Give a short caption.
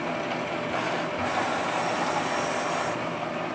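Fryer MB-15 CNC vertical mill running under program, its spindle and drives giving a steady mechanical hum.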